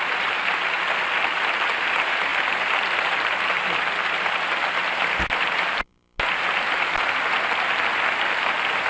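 Theatre audience applauding steadily, broken once by a brief dropout about five and a half seconds in.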